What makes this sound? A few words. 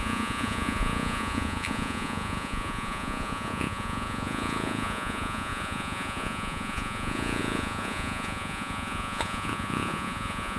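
motorcycle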